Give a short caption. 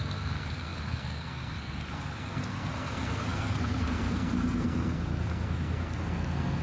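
Old cars and vans driving slowly past one after another, their engines making a steady low rumble that swells and fades as each vehicle goes by.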